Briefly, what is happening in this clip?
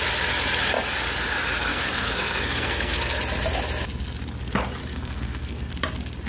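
Food sizzling as it fries in fat in a pan.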